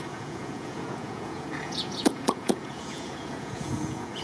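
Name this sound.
clicks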